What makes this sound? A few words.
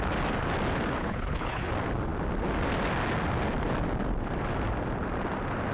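wind noise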